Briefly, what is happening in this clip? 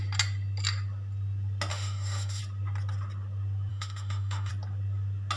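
Metal spoon clinking and scraping against a ribbed glass bowl in many sharp taps as coarsely ground soaked rice is knocked out into a pot of boiling milk.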